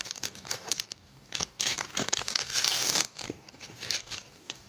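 Paper sticker-pack wrapper crinkling and tearing as it is ripped open by hand, in irregular bursts that thin out near the end.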